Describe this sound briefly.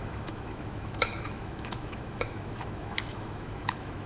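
Knife and fork clicking against a metal sizzle platter while steak and green beans are cut and eaten, with soft chewing. The clicks come irregularly, about ten in all, over a steady low hum.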